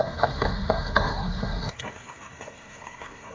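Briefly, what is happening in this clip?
Wooden spatula scraping and knocking against a nonstick (Teflon) pan as cooked rice is broken up and stir-fried, with a light frying sizzle.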